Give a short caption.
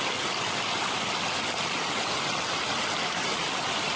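A steady, even rushing sound like flowing stream water, with no changes or separate events.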